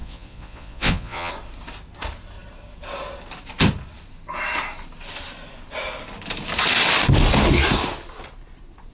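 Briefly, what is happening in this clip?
Dull thumps in a small room, about five of them spread out.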